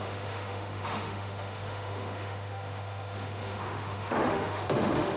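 A bowling ball released onto the wooden lane, landing with a sudden loud thud about four and a half seconds in and starting to roll, over the steady hum and clatter of a bowling alley.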